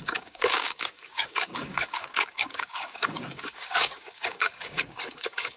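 Giant panda biting into and chewing a bamboo shoot: a run of irregular crunches and cracks, with sharper snaps about half a second in and about three and a half seconds in.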